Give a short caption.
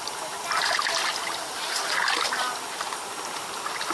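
Hands groping and splashing in shallow muddy water while feeling through the mud for fish.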